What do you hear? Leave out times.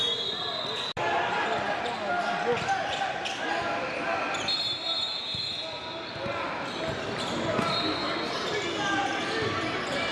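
Live basketball game in an echoing gym: the ball dribbling and bouncing on the hardwood, sneakers squeaking in short high squeals several times, and indistinct shouts and chatter from players and spectators.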